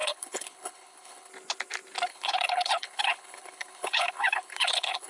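Fingernails picking at and peeling the foil tape band from the edge of a hard drive's metal casing: irregular scratching and crinkling in short bursts, with a few sharp clicks near the end.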